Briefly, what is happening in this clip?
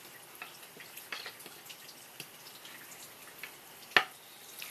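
Kitchen tap running in a thin stream onto a wooden cutting board and wet hands as scallop pieces are rinsed under it. Scattered sharp wet clicks and taps on the board.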